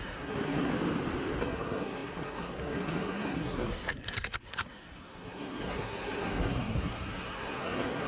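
Sea surf surging and washing through gullies between rocks, with wind buffeting the microphone. A quick cluster of sharp clicks comes about halfway through.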